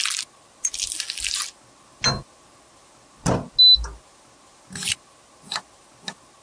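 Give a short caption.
Short scrapes and taps of a metal spatula digging old lipstick out of its tube.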